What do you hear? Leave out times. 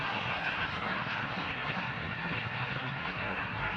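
Airbus A321 jet engines spooling up to takeoff thrust.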